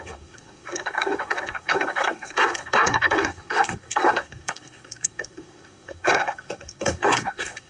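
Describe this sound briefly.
Irregular light clicks and taps of a small plastic toy-train motor unit and a metal screwdriver being handled while it is taken apart.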